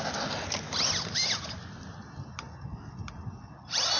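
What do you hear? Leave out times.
Electric motor of a small Traxxas Teton RC truck whining in short bursts as the throttle is blipped, the pitch rising and falling with each burst.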